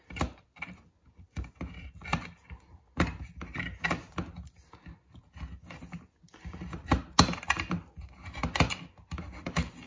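A small handmade can opener cutting around the lid of a steel food can, each rocking stroke a sharp click or crunch in an irregular series. It cuts through without trouble.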